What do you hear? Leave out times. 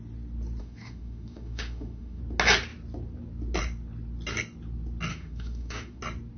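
Close-miked eating: chewing instant noodles, with a fork clinking and scraping on the plate and scattered sharp clicks.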